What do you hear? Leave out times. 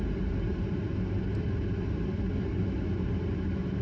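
Airliner cabin noise while taxiing: the engines running at low power and the aircraft rolling make a steady low rumble.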